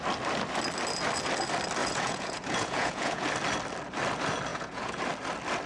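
Dry ring cereal pouring from a plastic bag into a ceramic bowl: a continuous dense rattle of many small pieces hitting the bowl and each other.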